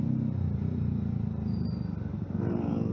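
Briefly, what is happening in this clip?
Motorcycle engine running steadily at low road speed, heard from the rider's seat with wind and road noise; its note shifts slightly a couple of times with the throttle, and a few brief sharper noises cut in.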